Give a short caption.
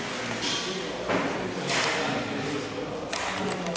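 Background talk in a large reverberant hall, with several voices chatting and a few short knocks and clatters among them.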